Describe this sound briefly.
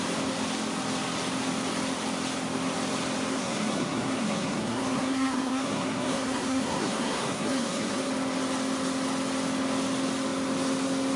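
Johnson 150 outboard motor running steadily at cruising speed, a steady drone over the rushing hiss of wind and wake water.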